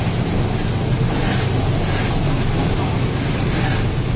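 MTR K-stock train running through a tunnel, heard from inside the car: a steady low rumble of wheels, motors and track, with a faint high tone above it.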